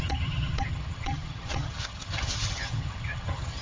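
A thin wooden stake being knocked into the soil with a hand tool: four sharp strikes about half a second apart in the first two seconds, each with a short ring, then it goes quieter. A low rumble of wind on the microphone runs underneath.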